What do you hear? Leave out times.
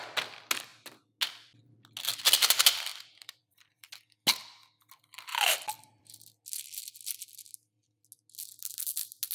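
Candy packaging being handled and opened by hand: plastic and paper wrapping crinkling and tearing, lids and caps clicking open, and gum pellets tumbling out. It comes in short bursts of rustling and sharp clicks with quiet gaps between.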